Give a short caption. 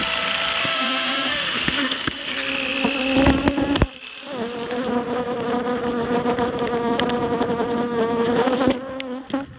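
Angry, disturbed honeybees buzzing right at the phone's microphone: a droning hum that swells and fades, broken by many sharp thuds as bees fly into the phone.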